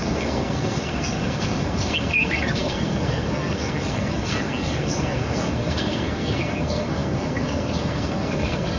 Oases SN
Atmo in Al Ain oases. very quiet atmosphre with birds and pigeon, UAE
pigeons, ambient, Al, morning, quiet, birds, Ain, Atmo, field-recording, atmosphre, UAE, oases